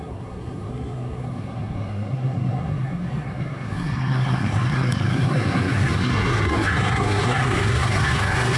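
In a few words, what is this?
freight train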